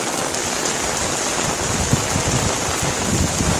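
Steady rain falling on a tiled courtyard, an even hiss, with some soft low thumps in the second half.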